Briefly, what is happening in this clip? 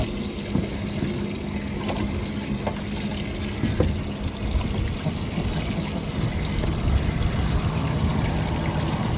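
Lake water lapping and trickling against a fiberglass boat hull, under a steady low hum.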